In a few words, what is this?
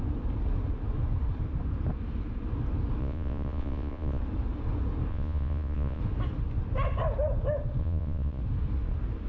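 wind noise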